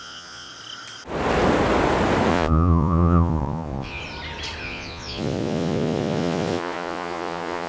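A string of short nature ambience clips that cut abruptly from one to the next every second or two: mostly rushing water, loudest in the first half, with chirping bird calls about four seconds in.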